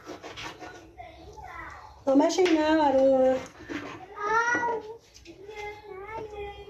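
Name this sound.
child voice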